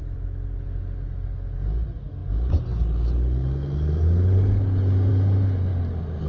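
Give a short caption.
Log skidder's diesel engine working under load as it drags a log up a skid trail.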